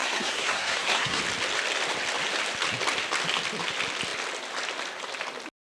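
Audience applauding, many hands clapping at once; the clapping cuts off abruptly near the end.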